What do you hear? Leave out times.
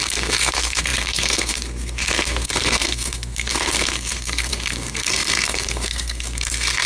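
Clear slime squeezed, folded and stretched between the fingers, giving a dense run of fast crackles and pops that swell and ease with each squeeze.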